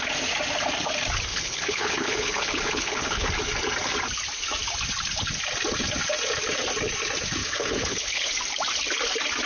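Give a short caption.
Water running from an outdoor tap into a metal basin as green peppers and carrots are rinsed under it, with splashing and a few knocks from handling.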